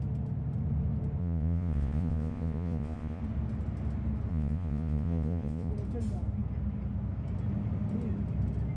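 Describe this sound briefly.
Cabin noise of a city bus in motion: a steady engine and drivetrain drone whose pitch steps up and down a few times as it speeds up and slows.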